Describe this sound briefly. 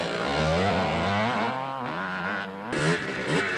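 Dirt-bike engines revving on a motocross track, the engine pitch repeatedly climbing and dropping as the riders accelerate and ease off.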